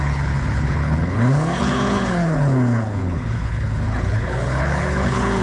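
A vehicle engine stuck in waterlogged mud is revved up and let fall back twice in long surges, over a steady idle, as the vehicle tries to drive out.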